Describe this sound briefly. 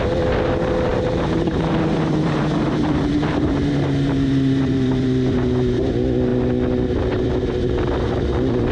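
BMW S1000RR inline-four engine running through an Akrapovic full exhaust system under way, its note climbing under acceleration.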